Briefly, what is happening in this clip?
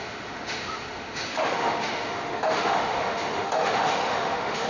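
Hammer blows on steel: six loud strikes.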